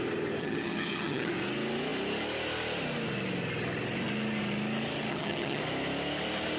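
Lifted mud truck's engine revving hard as it churns through a deep mud pit, its pitch climbing and falling again and again.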